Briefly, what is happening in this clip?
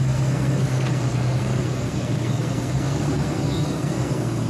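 Toyota FJ Cruiser's V6 engine running at low revs as the SUV crawls over a rocky trail, a steady low drone.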